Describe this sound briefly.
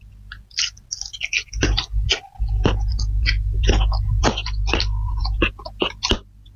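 Close-up chewing and wet mouth smacks from two people eating stir-fried flat rice noodles, with sharp clicks of forks.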